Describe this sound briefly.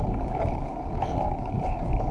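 Riding noise on a bike-mounted camera: wind rushing over the microphone and road-bike tyres on tarmac.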